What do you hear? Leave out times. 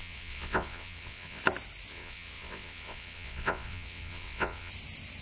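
A steady, high-pitched chorus of insects. Scattered light clicks and knocks come from food being handled at the table.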